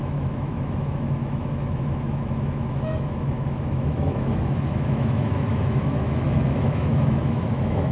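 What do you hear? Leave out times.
Cummins ISL9 diesel engine and ZF Ecolife automatic transmission of a NABI 416.15 transit bus, heard on board while under way: a steady low drone.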